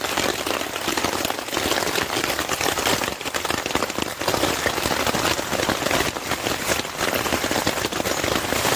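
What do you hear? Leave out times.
Rain falling on a camping tarp overhead: a dense, irregular patter of many separate drop hits over a steady hiss.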